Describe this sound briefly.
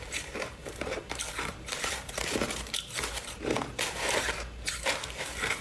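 Crushed ice being eaten: a dense run of crackling crunches as ice is bitten and chewed, with a metal spoon scraping and scooping through ice in a plastic cup.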